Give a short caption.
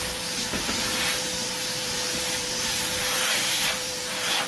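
Barber's vacuum running steadily with a hiss and a steady hum, its hose drawn over the client's head to suck up cut hair.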